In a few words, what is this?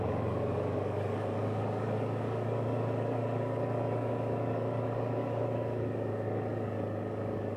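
motorcycle engine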